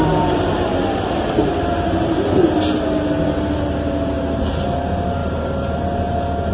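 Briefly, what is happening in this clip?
Interior of a New Flyer XN40 natural-gas bus under way: a steady low drone from its Cummins Westport L9N engine over road noise.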